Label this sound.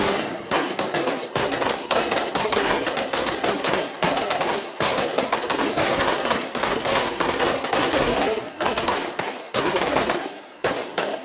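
firecrackers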